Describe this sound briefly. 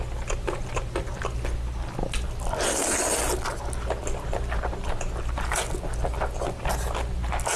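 Close-miked mouth sounds of biting and chewing slices of pork belly: many small wet clicks.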